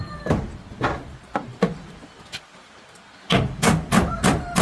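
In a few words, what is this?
wood strikes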